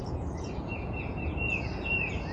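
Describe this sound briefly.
Wild songbirds chirping and singing: many short, high chirps, some falling in pitch, over a low, steady background rumble.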